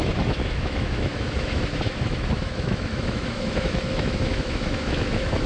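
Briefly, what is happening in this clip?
Wind buffeting an action camera's microphone on a moving motorcycle, a steady heavy rumble, with the bike's engine droning faintly underneath.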